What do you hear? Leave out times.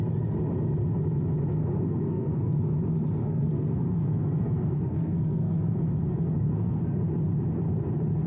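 Steady, loud cabin noise of a jet airliner at cruise, heard from a window seat: the even rumble of engines and airflow, strongest in the low range.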